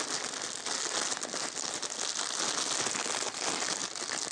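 Thin clear plastic poly bag crinkling continuously as it is handled and pulled open, with one louder crackle a little before the end.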